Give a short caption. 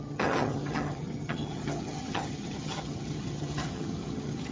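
Steaks sizzling steadily on a Dyna-Glo gas grill.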